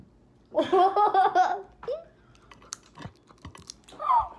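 A child giggling in a quick run of laughs, then scattered crisp crunches and clicks of chewing a hard taco shell, with a short vocal sound near the end.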